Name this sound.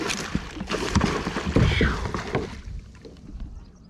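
fish splashing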